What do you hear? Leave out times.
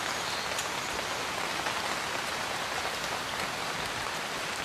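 Steady light rain falling, with scattered sharp taps of individual drops close by.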